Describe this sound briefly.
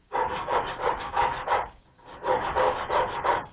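Pine being worked by hand at the bench.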